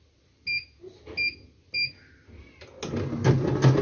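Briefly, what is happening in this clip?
CNY portable embroidery machine: several short beeps from its control-panel keys.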